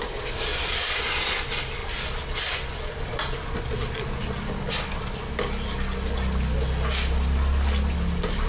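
Metal ladle stirring thin red pork sauce in a stainless steel bowl, with a few sharp clinks of the ladle against the bowl. Under it runs a steady low rumble from the gas burner's flame, louder in the second half.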